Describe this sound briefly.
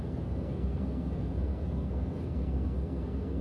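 Steady drone of a Dash 8 Q400's Pratt & Whitney PW150A turboprop engines and propellers, heard from inside the cabin as the aircraft taxis.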